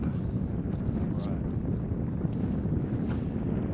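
Wind buffeting the microphone on an open fishing boat: a steady low rumble that does not let up.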